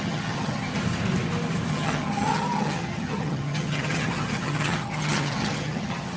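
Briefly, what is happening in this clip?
Heidelberg SBD cylinder press running, a steady mechanical hum with repeated clacks from its moving parts.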